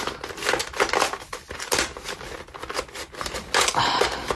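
Penguin-shaped plastic 2x2 puzzle cube being turned fast during a speed solve: a rapid, irregular run of plastic clicks and clacks as its layers snap round.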